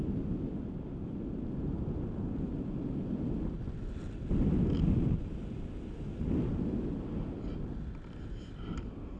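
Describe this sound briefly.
Wind rushing over a camera microphone in flight under a tandem paraglider: a steady low roar of airflow.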